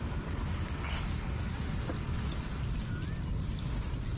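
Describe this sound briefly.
Wind rumbling on the microphone over water lapping against a small fishing boat, with a few soft knocks as a gill net is hauled in by hand.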